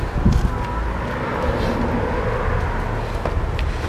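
Soft footsteps on wet concrete and mud, over a steady low rumble of background noise.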